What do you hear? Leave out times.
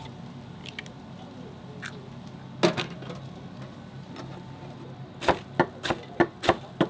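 Restaurant kitchen work.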